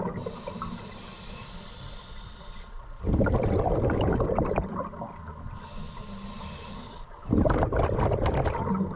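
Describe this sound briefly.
A scuba diver breathing through a regulator.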